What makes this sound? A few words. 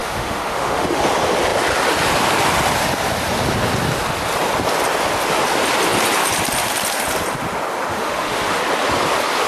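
waves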